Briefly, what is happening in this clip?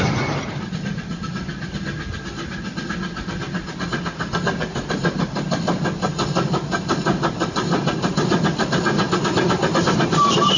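Maxitrak R1 7¼-inch gauge live-steam tank locomotive chuffing along the track.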